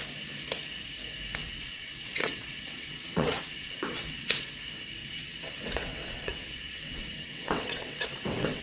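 Scattered sharp clicks and small knocks, irregular, about one a second, over a faint steady hiss.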